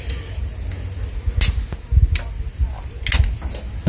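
A few sharp metallic clicks from a Ruger Super Blackhawk single-action revolver being handled and readied to fire. The loudest click comes about one and a half seconds in, and a double click about three seconds in.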